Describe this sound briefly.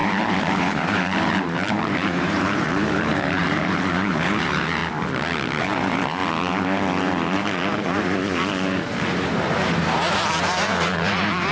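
Several motocross bikes' engines revving up and down as they race on a dirt track, running steadily throughout.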